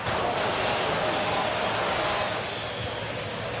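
Stadium crowd noise from a large football crowd: a steady wash of many voices that eases off slightly near the end.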